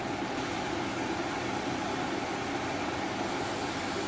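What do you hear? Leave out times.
Window air conditioner running: an even, steady fan rush with a faint low hum underneath.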